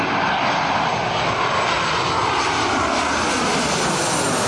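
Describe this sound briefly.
Twin-engine jet airliners on landing approach passing low overhead, one after another.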